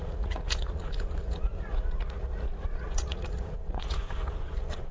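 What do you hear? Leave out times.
Close-miked biting and chewing of toasted baguette slices brushed with egg, filled with taro paste and wrapped in bacon: many short, sharp crisp clicks over chewing. A steady low hum runs underneath.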